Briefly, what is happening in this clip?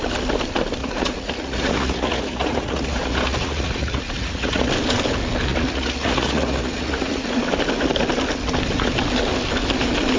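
A full-suspension mountain bike running fast down a rough dirt trail: tyres roll over dirt, and the chain and frame rattle over roots and rocks, with a steady hum underneath. Wind buffets the microphone with a low rumble.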